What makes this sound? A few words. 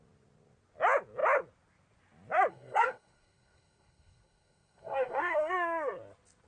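dog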